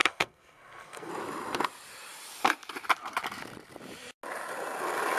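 Skateboard wheels rolling on concrete and asphalt, broken by several sharp clacks of the board popping and landing, with a brief cut-out about four seconds in.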